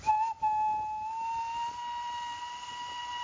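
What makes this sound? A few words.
steam wagon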